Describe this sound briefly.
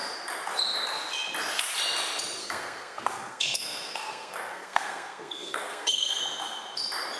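A long table tennis rally.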